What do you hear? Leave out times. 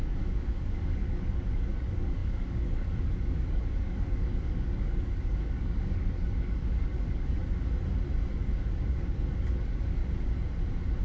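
Boeing 787 flight deck while taxiing: a steady low rumble of the engines at taxi power and the wheels rolling over concrete.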